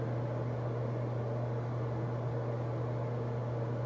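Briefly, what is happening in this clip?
Steady low mechanical hum of a running motor.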